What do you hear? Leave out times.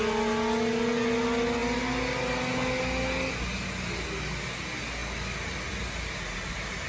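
Mazda RX-8's two-rotor Renesis rotary engine, breathing through an HKS metal catalyst and Autoexe muffler, revving up through the gears on a chassis dynamometer during a power run.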